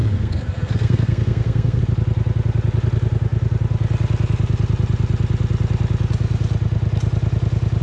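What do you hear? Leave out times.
Polaris Sportsman ATV engine revving.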